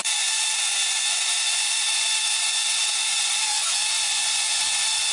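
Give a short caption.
Parkside Performance PSBSAP 20-Li A1 brushless cordless hammer drill boring a 10 mm hole into brick with a masonry bit.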